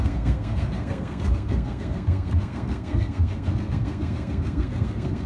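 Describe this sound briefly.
Slow amusement-park ride train running, heard from aboard: a steady low rumble with small irregular knocks and rattles from the wheels and cars.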